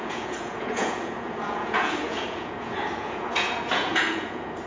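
Steady room noise with about five short, sharp clicks and knocks of small objects being handled, several of them close together in the second half.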